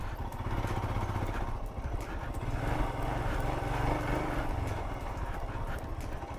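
Royal Enfield Himalayan's single-cylinder engine running at low speed under way, a steady low pulsing beat, heard from the rider's seat while riding a rough dirt track.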